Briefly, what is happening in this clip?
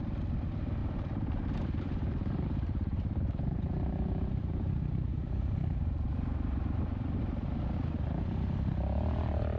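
Off-road vehicle engine running under way on a rough dirt trail, mixed with heavy wind rumble on the microphone.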